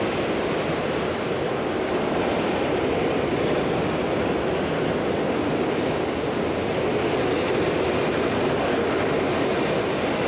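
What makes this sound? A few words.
freight train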